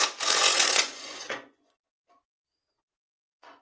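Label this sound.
cordless drill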